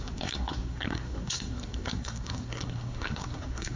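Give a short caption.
Close-miked chewing of sour gummy worms: scattered mouth clicks and smacks over a steady low hum.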